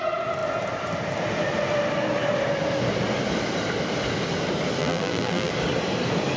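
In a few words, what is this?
freight train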